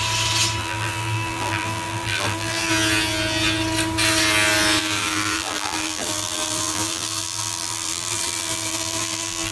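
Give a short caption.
Hand-sanding a painted wooden box frame: rapid scratchy rubbing strokes back and forth along the wood.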